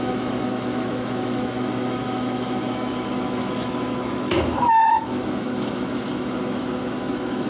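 Steady machine hum with several fixed pitches. About four and a half seconds in there is a sharp click, then a brief high-pitched squeak, the loudest sound here.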